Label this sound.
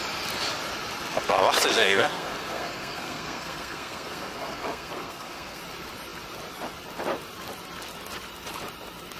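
motorcycle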